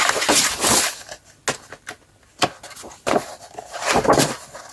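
Paper pages of a large book being turned and handled: a rustle in the first second or so, two light taps, then another rustle toward the end.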